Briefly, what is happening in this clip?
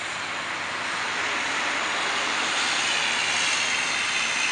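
Highway traffic going by.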